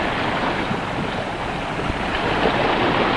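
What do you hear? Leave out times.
Ocean surf.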